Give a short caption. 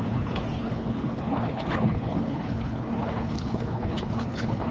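Boat engine running steadily, a low hum under the wash of water and wind.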